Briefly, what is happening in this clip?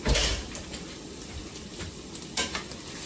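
Green peppers and onions sizzling in olive oil in a frying pan.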